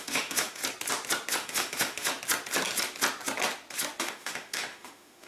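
A tarot deck being shuffled by hand, the cards giving a fast run of crisp clicks, several a second, which thins out and stops about four and a half seconds in.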